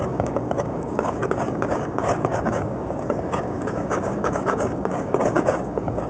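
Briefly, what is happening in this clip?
Palette knife mixing paint on a palette: faint, irregular scraping strokes and light taps.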